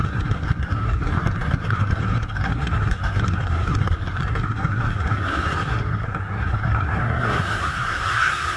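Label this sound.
wind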